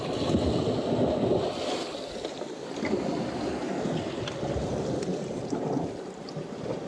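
Sea water sloshing and washing against shore rocks in an uneven surge, with wind buffeting the microphone.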